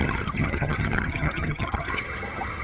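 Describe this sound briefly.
Scuba diver breathing through a regulator underwater.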